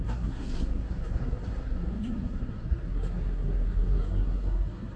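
Street traffic: a motor vehicle's engine running close by, a steady low rumble.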